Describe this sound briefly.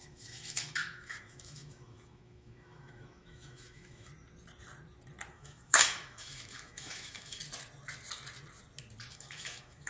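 Small laptop parts and packaging being handled by hand: scattered light clicks and rustles.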